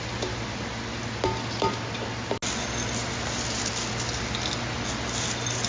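Boiled rice tipped from a steel bowl into a steel pot, with two or three sharp ringing metal clinks of bowl against pot. After a sudden break, a light crackly patter of crisp fried onions being scattered over the rice.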